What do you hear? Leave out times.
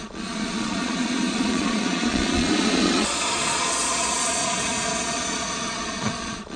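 Puff adder hissing.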